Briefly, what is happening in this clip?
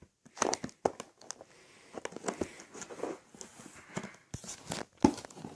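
Cardboard Dell laptop box and its packing being opened and handled: tearing, crinkling and rustling in irregular bursts, with sharp clicks between them.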